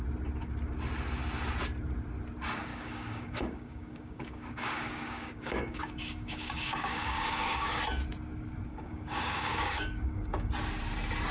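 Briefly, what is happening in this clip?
A plastic spreader scraping grey filler across a primed sheet-steel panel in a series of short, hissy strokes.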